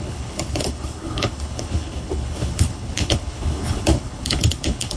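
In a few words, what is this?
plastic parts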